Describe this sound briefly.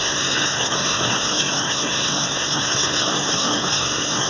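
Water running steadily from a sink faucet into the basin.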